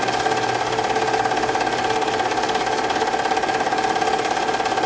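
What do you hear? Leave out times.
Film projector running steadily: a continuous mechanical whir with a fast, even clatter and a few held humming tones.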